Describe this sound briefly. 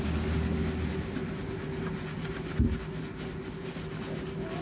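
Hands scrubbing shampoo lather through wet curly hair, a soft wet rubbing over a steady low hum.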